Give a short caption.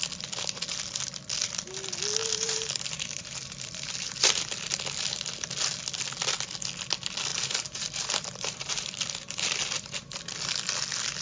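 Clear plastic packaging crinkling and rustling as hands work it open.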